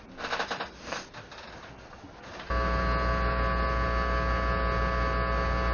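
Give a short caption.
A few soft knocks and clicks.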